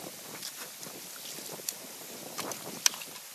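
Water rushing and splashing through a breach in a beaver dam while a long-handled tool works at the packed sticks and mud, with scattered knocks and cracks of branches; one sharp knock about two and a half seconds in is the loudest.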